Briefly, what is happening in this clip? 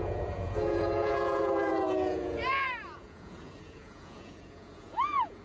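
Lead Amtrak P32-8 diesel locomotive sounding its multi-note air horn for the grade crossing as it approaches: one long blast.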